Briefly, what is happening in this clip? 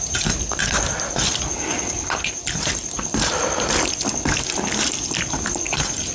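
Close-miked eating: a person chewing mouthfuls of rice and eggplant curry.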